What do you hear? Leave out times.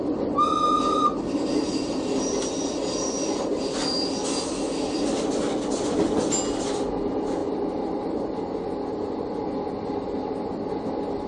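Electric railcar ABe 4/4 641 running steadily, heard from its driver's cab, with a constant rumble of wheels on rail.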